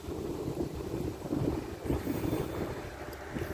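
Wind buffeting the handheld camera's microphone, an uneven low rumble that rises and falls in gusts.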